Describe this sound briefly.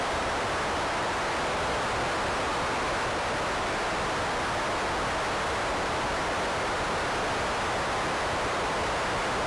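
Steady, even hiss like static, unchanging in level, with no engine or propeller sound heard: the audio track is faulty at this point.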